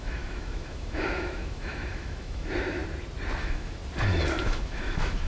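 A hiker breathing hard and loudly on a climb, one heavy breath roughly every second and a half.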